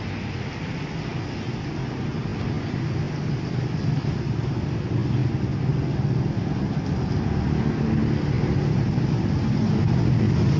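Scania K360iB coach's diesel engine running as the bus moves slowly on a wet road, growing louder toward the end.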